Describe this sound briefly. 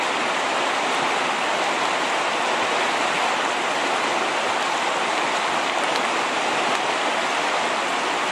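River water flowing and rippling over a rocky bed, a steady rushing sound.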